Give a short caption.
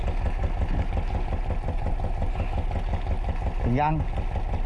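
A boat's engine idling, a steady low pulsing rumble.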